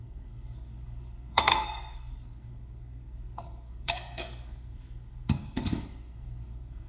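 A spoon clinks sharply against a glass bowl, ringing briefly, as the last of the tomato topping is scraped out. About two seconds later come two light clicks, then two duller thuds of dishes being handled and set down.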